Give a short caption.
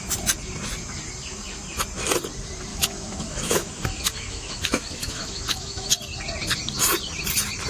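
Close-up eating of noodle soup: slurping and chewing, with many short clicks of a spoon and chopsticks against a ceramic bowl. Chirping goes on behind it.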